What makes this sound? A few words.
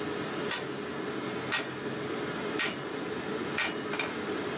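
blacksmith hammer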